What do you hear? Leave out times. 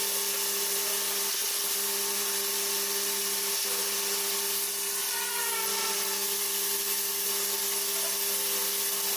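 Electric rotary polisher running with a steady whine as it buffs aluminium checker plate, the sound sped up along with the footage.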